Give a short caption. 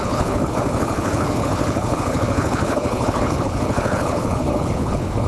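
Kawasaki KLR650's single-cylinder engine running steadily.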